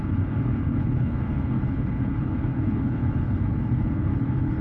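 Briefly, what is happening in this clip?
Cabin noise of an Airbus A350-900 in climb, heard from a window seat beside the wing: its Rolls-Royce Trent XWB turbofan runs steadily under climb thrust, a dense low rumble with several steady whining fan tones over it.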